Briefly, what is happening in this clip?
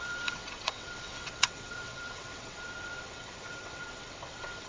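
A vehicle backup alarm sounding a steady run of evenly spaced high beeps.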